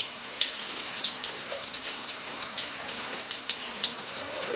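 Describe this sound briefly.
Steady rain falling on a swimming pool and wet patio tiles, with many close individual drops ticking sharply. A faint steady hum sits underneath.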